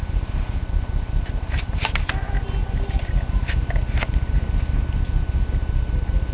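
Low rumbling noise on the camera's microphone, with a few sharp clicks scattered through it, the loudest about two seconds in and near the end.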